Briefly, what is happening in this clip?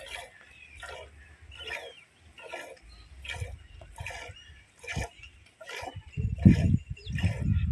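Hand-milking a cow.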